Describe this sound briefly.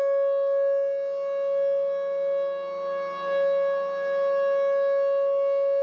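Federal Signal Thunderbolt 1003 rotating siren sounding a loud, steady tone with many overtones.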